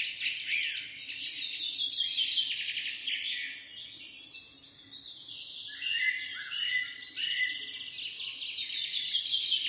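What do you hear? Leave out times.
Songbirds singing and chirping in a dense chorus.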